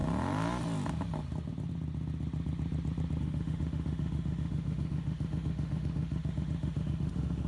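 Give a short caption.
Hyosung GT250R's 250 cc V-twin idling through a newly fitted aftermarket slip-on exhaust.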